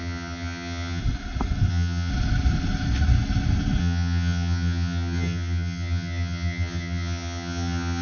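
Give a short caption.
Sur-Ron electric dirt bike's motor whining under way.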